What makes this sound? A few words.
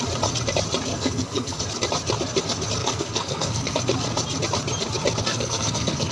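spatula scraping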